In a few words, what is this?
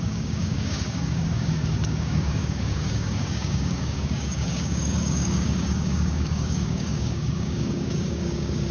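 ambient noise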